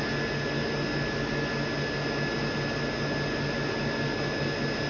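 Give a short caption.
Doosan VC 630 5AX five-axis CNC vertical machining center milling a workpiece under coolant: a steady machine hum and spindle whine over a hiss of cutting and coolant spray.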